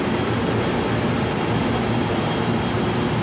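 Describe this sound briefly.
Steady rumbling noise of a busy railway station platform, even in level throughout, with a faint steady high-pitched tone over it.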